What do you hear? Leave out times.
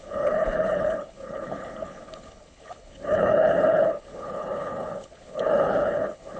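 A swimmer moving through the sea, heard underwater.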